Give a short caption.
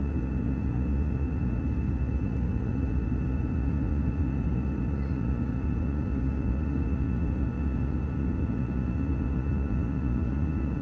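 Airbus A320-200 jet engines running steadily: a constant low rumble with several steady whining tones above it, unchanging throughout.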